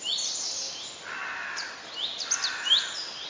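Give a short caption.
Several birds singing: quick high chirps and trills repeating throughout.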